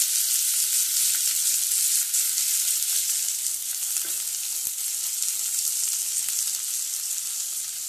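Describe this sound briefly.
Green capsicum strips sizzling as they fry in hot oil in a kadai, with a slotted steel spatula scraping through them now and then as they are stirred.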